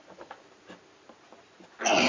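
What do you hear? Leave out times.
Scattered light clicks as the piston's wrist-pin retaining clip is worked into its groove by hand, with effortful breathing through the nose.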